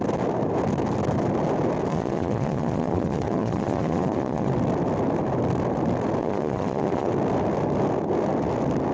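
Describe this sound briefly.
Steady rush of wind on the microphone mixed with tyre and road noise from a car driving at speed on a concrete road.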